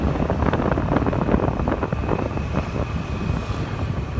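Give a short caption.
Motorbike ride heard from the rider's seat: steady engine and road noise with wind buffeting the microphone, and scattered small knocks from the bumps.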